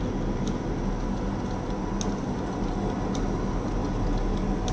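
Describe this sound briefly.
Canon imagePROGRAF PRO-500 large-format inkjet printer running as a print feeds out.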